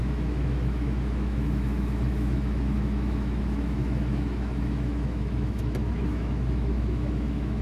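Inside a Hong Kong MTR M-Train car running through a tunnel: a steady low rumble of wheels and running gear with a constant hum. The station platform comes alongside near the end.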